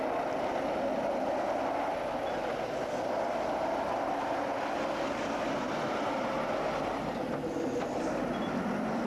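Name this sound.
truck engine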